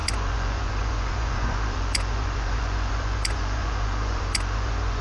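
Four sharp computer mouse clicks, one to two seconds apart, over a steady low electrical hum.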